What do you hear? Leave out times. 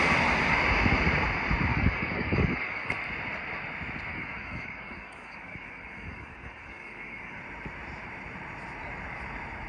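A TGV inOui high-speed train passing through the station at speed.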